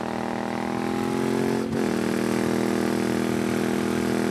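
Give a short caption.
Yamaha MT-07 parallel-twin engine with an aftermarket IXIL exhaust, ridden in long pulls under throttle.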